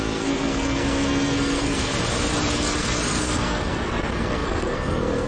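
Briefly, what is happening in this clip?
KTM RC 200's single-cylinder engine pulling the motorcycle along at a fairly steady note.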